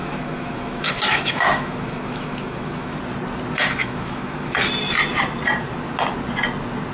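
A serving spoon clinking and scraping against a glass casserole dish and a ceramic plate as rice pulao is dished out: a series of irregular clinks and short scrapes, the sharpest about three and a half seconds in.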